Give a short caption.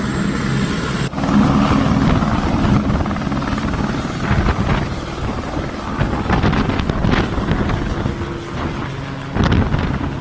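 Turbine helicopter running on the ground with its rotor turning, a steady engine whine over the rotor beat.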